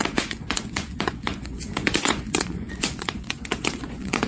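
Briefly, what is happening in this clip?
Dry fallen leaves burning in an open fire, crackling and popping irregularly and densely.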